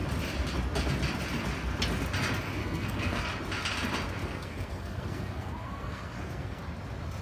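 A small family roller coaster's cars rumbling along the steel track, a steady low rumble with a few short louder noisy bursts in the first half. A brief rising tone about five and a half seconds in.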